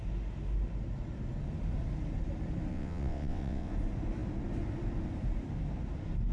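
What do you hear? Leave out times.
BMW E39 535i's V8 engine and tyre noise while driving: a steady low rumble.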